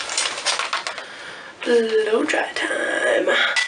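Clicks and rustling handling noise, then from about halfway a low, indistinct voice. The sound cuts off abruptly at the end.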